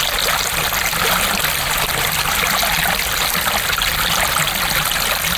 takasaki, kaminakai, rice field
watering of a rice field in the early morning. the water flows from a small channel that runs aside to the street into the field
international ciy scapes - topographic field recordings
22 July